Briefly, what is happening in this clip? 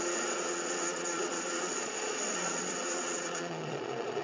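Onboard sound of a Formula Junior single-seater race car at speed.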